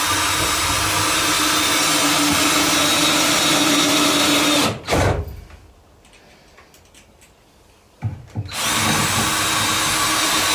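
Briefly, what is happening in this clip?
Cordless drill-driver running screws into a timber frame.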